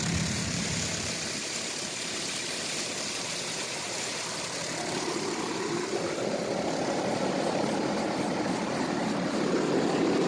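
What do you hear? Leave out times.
High-pressure water jets of a touch-free automatic car wash blasting the car, heard from inside the cabin: a loud hiss and drumming of water on the glass and body that swells and fades as the spray gantry moves over the car.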